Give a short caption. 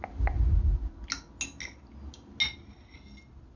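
Metal spoon clinking against a bowl: sharp clinks with short high ringing and runs of quick taps as if stirring. Soft low thumps from handling.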